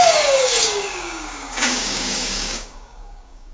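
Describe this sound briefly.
Electric balloon pump running as it inflates two latex balloons: a loud motor whine that holds steady.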